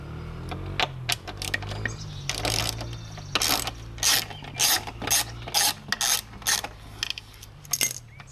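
Socket ratchet with a T25 Torx bit clicking in short bursts, about two a second through the middle, as it backs out the factory license-plate-frame bolts on a motorcycle fender.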